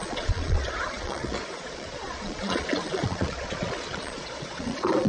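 Shallow stream flowing over rocks, with light splashing as hands move in the water and a louder splash near the end.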